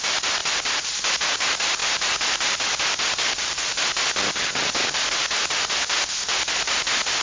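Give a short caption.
Spirit box sweeping radio stations through a small amplifier speaker.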